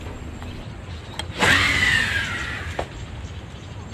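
Baitcasting reel during a cast. A click, then the spool's whirr starts suddenly and falls in pitch as it fades over about a second and a half while line pays out. Single clicks follow twice as the cast ends.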